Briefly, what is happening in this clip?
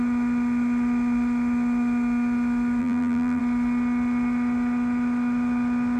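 Bixler v1.1 RC plane's electric pusher motor and propeller running at a constant throttle in flight: a steady drone holding one pitch with overtones, with wind rush underneath.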